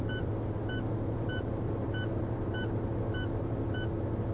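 Truck's low-air-pressure warning alarm beeping evenly, about one and a half beeps a second, over the diesel engine held at about 1200 rpm while the air compressor builds brake pressure. The alarm means the air pressure is still below 60 PSI.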